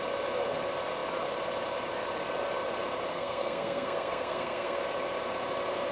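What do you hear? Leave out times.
A machine running steadily: an even hissing rush with a few held whining tones over it.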